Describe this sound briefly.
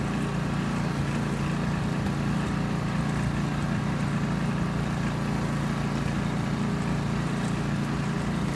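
Ride-on lawn mower engine running steadily as the mower drives across grass.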